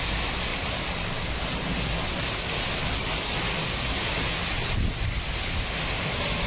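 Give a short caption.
Heavy hail and rain pelting a concrete rooftop, a dense, steady hiss, with wind rumbling on the microphone.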